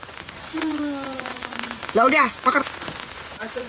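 Rain falling, with scattered drops ticking sharply on nearby surfaces. Over it a person's voice makes one long, slowly falling hum about a second in, then a loud short call just past two seconds.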